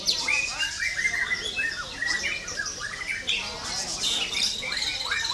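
White-rumped shama singing: a fast, varied run of whistled notes that slide up and down, mixed with chattering calls and short high trills.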